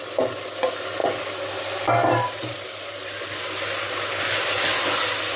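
Raw chicken pieces landing in hot oil and onion-masala in an aluminium pressure cooker pot, sizzling, with a few light knocks early and a louder brief knock about two seconds in. The sizzle swells and grows steadier through the second half.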